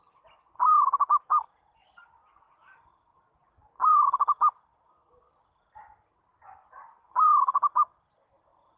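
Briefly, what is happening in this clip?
Zebra dove (perkutut) cooing.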